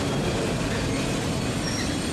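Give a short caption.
Freight train of autorack cars rolling past, a steady rumble of wheels on rail with scattered clicks and thin high squeals. It fades as the last car goes by.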